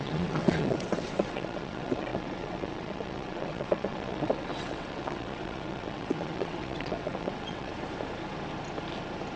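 A 4x4 driving slowly on an off-road trail: steady engine and road noise with frequent small knocks and rattles.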